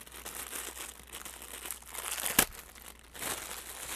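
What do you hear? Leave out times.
Clear plastic accessory bag crinkling and rustling irregularly as it is handled and pulled open.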